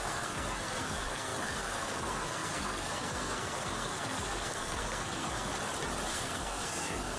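Steady rush of water, with an uneven low rumble underneath.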